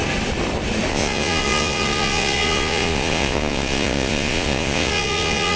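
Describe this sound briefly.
Indian Railways train running at speed, heard from an open coach doorway: steady wheel and rail noise with clickety-clack, while the locomotive's horn sounds five blasts of varying length.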